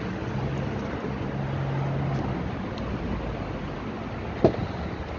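Vehicle traffic noise: a low steady engine hum that fades out after about two and a half seconds. A single sharp click comes near the end.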